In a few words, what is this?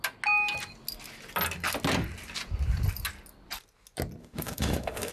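keys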